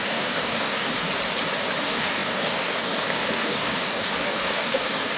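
Small rocky forest stream running over stones: a steady rush of water, with one faint click about halfway through.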